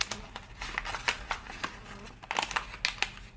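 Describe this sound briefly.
A sheet of paper rustling and crinkling as it is folded and its creases pressed down by hand, in many short, irregular, sharp crackles.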